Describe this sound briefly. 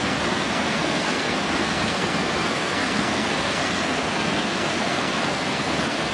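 Burney Falls waterfall, a steady, loud rush of water pouring down the cliff into the pool below.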